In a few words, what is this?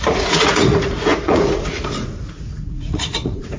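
handling noise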